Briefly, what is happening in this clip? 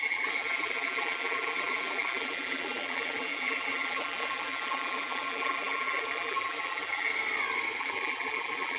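Whine of a 1:14 scale RC truck's loader-crane hydraulic pump motor, running steadily.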